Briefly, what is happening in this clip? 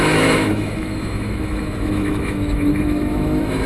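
Turbocharged Nissan Skyline GT-R R34 race car engine heard from inside the cabin, running hard on track: its pitch climbs several times as it runs up through the revs and drops away as the driver backs off.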